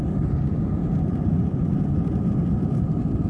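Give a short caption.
Airbus A320's IAE V2500 turbofan engines at takeoff thrust, heard from inside the cabin.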